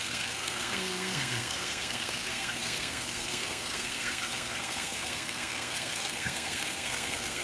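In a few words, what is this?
washing machine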